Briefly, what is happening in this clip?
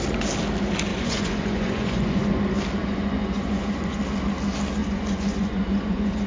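Ford F-150 pickup's engine idling steadily.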